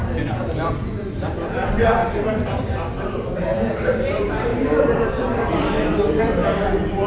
Cafe Kirsche, Böckhstraße, Berlin - cafe ambience
Saturday afternoon, Cafe Kirsche, former pharmacy, corner Kottbusser Damm / Boeckhstr., one of the many new stylish cafes in this neighbourhood, crowded cafe ambience
(Sony PCM D50, Primo Em172 mics)
Berlin, Germany